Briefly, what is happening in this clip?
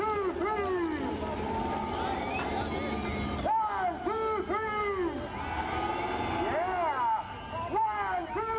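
Air-cooled Volkswagen engine being revved in quick blips, two or three at a time, each rev climbing and dropping back, over a steady low engine drone.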